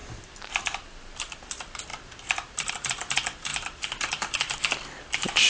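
Typing on a computer keyboard: quick runs of keystroke clicks, starting about half a second in.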